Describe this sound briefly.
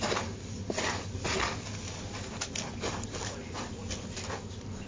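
A hand rummaging through loose dry substrate in a plastic tub.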